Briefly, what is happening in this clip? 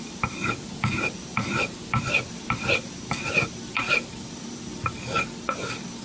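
A high-carbon steel knife blade being stroked back and forth on a leather paddle strop: a string of irregular short ticks and taps, each with a brief metallic ring, as the blade flips and touches down on the leather.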